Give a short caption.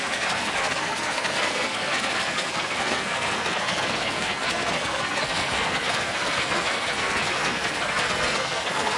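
Narada Falls, a tall waterfall flowing full after recent rainfall, rushing steadily as a loud, constant hiss of falling water. Faint voices can be heard now and then beneath it.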